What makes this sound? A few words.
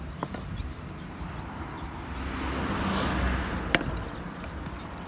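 knocking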